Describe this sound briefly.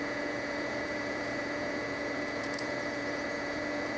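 Hot-air rework station blowing steadily: an even rush of air with a constant fan hum and whine, heating a display-driver chip until its solder melts.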